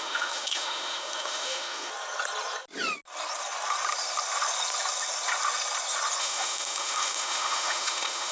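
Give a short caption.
Methi muthia deep-frying in hot oil.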